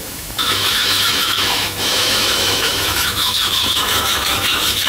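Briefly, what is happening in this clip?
Manual toothbrush scrubbing teeth in quick back-and-forth strokes.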